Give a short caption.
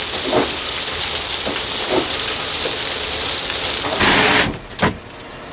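A steady outdoor hiss.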